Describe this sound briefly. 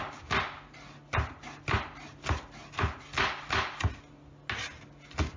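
Kitchen knife chopping bell pepper on a plastic cutting board.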